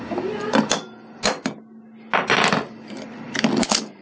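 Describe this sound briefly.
Steel wire rope and its crimped ferrule clicking and clinking against the jaws of locking grip pliers as they are handled.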